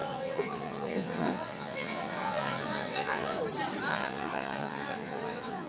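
Several voices chattering over one another, no words clear.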